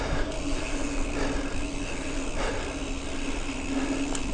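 Mountain bike rolling along a dirt forest road: steady tyre and riding noise, with a steady hum underneath and a faint click near the end.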